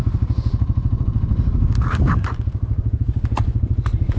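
A small engine running steadily at idle, a fast even low thrum, with a few sharp clicks and knocks over the last few seconds.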